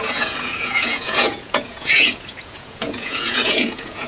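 Long-handled spatula scraping and stirring through a thin masala gravy in an aluminium kadhai, in uneven strokes with short pauses and one light click about two seconds in. Water has just been added to the fried masala and the gravy is not yet boiling.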